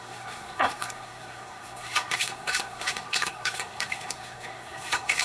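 Tarot cards being handled, drawn from the deck and laid down on a cloth: one sharp snap about a second in, then a string of light card flicks and taps, about three or four a second.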